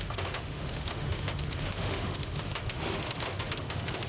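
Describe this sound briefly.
Hail and heavy rain pelting the roof and windscreen of a moving car, heard from inside the cabin as a dense patter of hits over the low rumble of the car.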